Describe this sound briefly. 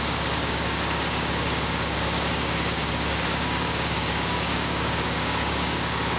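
Air-cooled 36 hp VW flat-four engine running at a fast idle, set high so its 150-amp alternator keeps the battery charging while carrying a space heater's load through an inverter.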